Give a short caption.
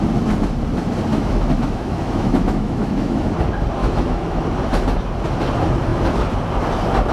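Narrow-gauge railway coach running along the track, heard from inside an open-sided carriage: a steady rumble of wheels on rails with scattered sharp clicks and clatter.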